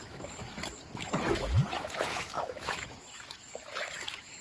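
A sharp knock of bamboo on bamboo right at the start, then water splashing and sloshing as a small bamboo raft is worked with a long bamboo pole on the river, with a brief rising sound about one and a half seconds in.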